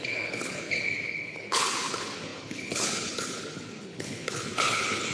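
Pickleball rally in a gym: several sharp pops of paddles striking the plastic ball, each with a hall echo, and short high squeaks of sneakers on the hardwood floor between hits.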